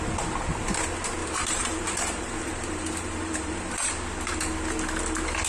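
Cassette tape and its paper inlay card being handled and fitted into a clear plastic cassette case: scattered light plastic clicks and paper rustles, with a sharper click about four seconds in and another about five and a half seconds in.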